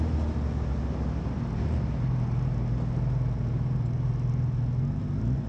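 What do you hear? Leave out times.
Motorcycle engines running at highway speed under a steady wash of wind and road noise.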